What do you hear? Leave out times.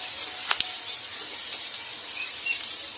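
Chopped onions and curry leaves sizzling in hot oil in a steel kadai: a steady frying hiss with faint crackles.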